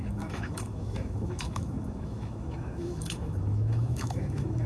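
Close-miked chewing of food, with wet crunches and sharp mouth clicks scattered through. A low hum comes in about three and a half seconds in.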